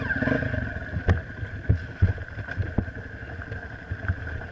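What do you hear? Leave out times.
Dirt bike engine running at trail speed, heard from on the bike, with frequent knocks and thumps as it rides over a rocky track.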